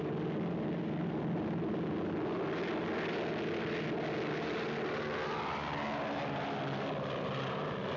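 Douglas DC-6 airliner's four piston radial engines and propellers running at full takeoff power, a steady heavy drone as the plane climbs out overhead. The pitch of the engine note falls in the second half as it passes over.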